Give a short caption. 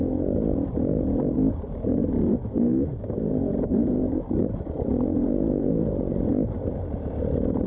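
Dirt bike engine running hard and revving up and down over and over as the bike is ridden over rough rocky ground.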